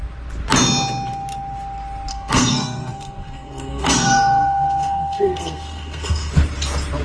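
Single-action revolver firing three shots about a second and a half to two seconds apart, each followed by the ringing of a struck steel target.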